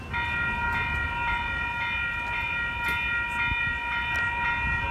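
Railroad crossing warning bell starting to ring just after the start and ringing steadily at about two strikes a second, warning of an approaching train.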